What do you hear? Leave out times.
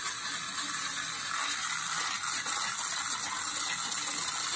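Battery-powered Plarail toy tram running along plastic track: a steady high motor whine with the rattle of its wheels and gearing, growing louder and softer as it comes and goes.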